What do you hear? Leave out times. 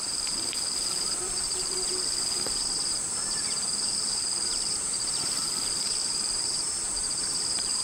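High-pitched insect calls: a pulsing buzz and a steady whine over an outdoor background.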